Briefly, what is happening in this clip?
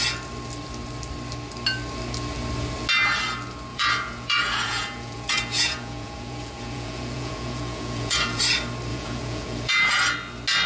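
Long-handled metal spatula scraping and clinking against a steel plow-disk wok (discada) while the last bits of cooked bacon are scooped off it: about ten sharp metal clinks and scrapes at irregular intervals.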